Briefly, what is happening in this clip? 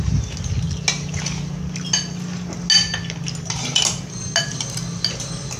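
Metal spoon clinking and scraping against a ceramic bowl of rice gruel while someone eats: scattered sharp clinks, some with a brief ring.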